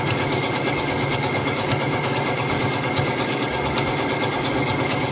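Pfaff Quilt Ambition 2.0 sewing machine running at a steady speed, stitching a straight seam: a rapid, even ticking of the needle over a steady motor whine.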